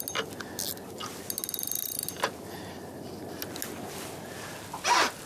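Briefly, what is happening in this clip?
Fishing reel clicking and ratcheting as the baited line is sent back out: a few scattered clicks.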